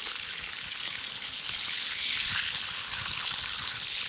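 Whole trout frying in hot oil in a wide steel pan, a steady sizzle that grows louder about two seconds in as a fish is turned over.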